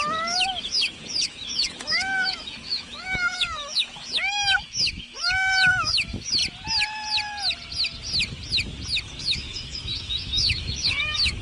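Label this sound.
chick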